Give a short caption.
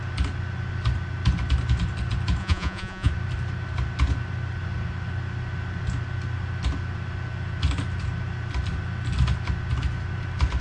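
Typing on a computer keyboard: runs of quick key clicks with a couple of short pauses, over a steady faint electrical hum.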